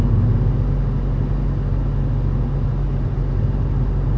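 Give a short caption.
Road noise inside a moving car: a steady low rumble of engine and tyres.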